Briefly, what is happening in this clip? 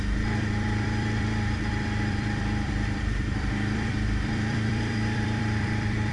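ATV engine running steadily under way on a rocky dirt trail, its note rising and falling slightly.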